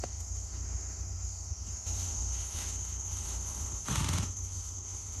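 Crickets chirring steadily at a high pitch over a low rumble of wind, with one short rough blowing sound about four seconds in.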